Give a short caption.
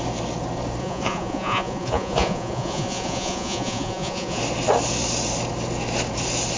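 Paper towel rubbing and rustling as hands are wiped.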